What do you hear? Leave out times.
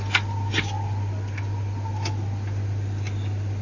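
HP Ink Tank 315 inkjet printer's mechanism making scattered clicks and ticks.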